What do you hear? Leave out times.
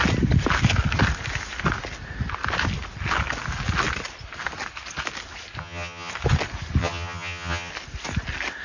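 Footsteps of people walking on a gravelly, rocky trail: irregular steps on grit and stone, with repeated low rumbling noise underneath.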